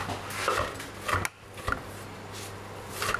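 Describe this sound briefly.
Chef's knife chopping cooked game-bird meat on a wooden chopping board: irregular knocks of the blade against the wood, over a low steady hum.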